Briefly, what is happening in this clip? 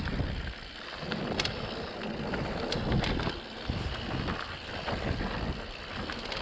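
Wind buffeting the microphone of a camera on a mountain bike riding a dirt singletrack, over tyre noise and the bike's frequent knocks and rattles over bumps in the trail.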